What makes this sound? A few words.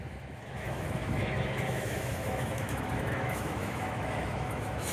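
vehicle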